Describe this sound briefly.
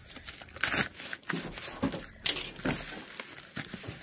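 Utility knife slicing through packing tape on a cardboard box, with tape tearing and cardboard crinkling as the flaps are pulled open.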